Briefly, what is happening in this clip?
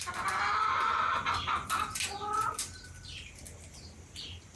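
Chickens calling: a short call.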